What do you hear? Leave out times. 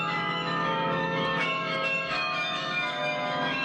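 Carillon bells played from the baton keyboard: a quick, continuous stream of struck bell notes over long-ringing low bells.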